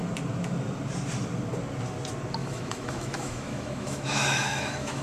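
Elevator car running, a steady low hum with a few light clicks, and a brief rushing hiss about four and a half seconds in.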